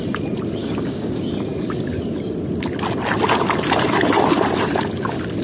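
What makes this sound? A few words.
water splashing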